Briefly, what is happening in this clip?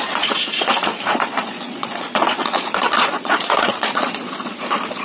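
Hands opening and handling a cardboard product box: paperboard rustling and crinkling as flaps and the card insert are pulled open, with scattered light taps and clicks as the dongle and its cable are handled.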